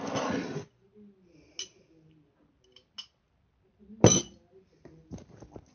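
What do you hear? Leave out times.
A ceramic mug clinking as it is handled.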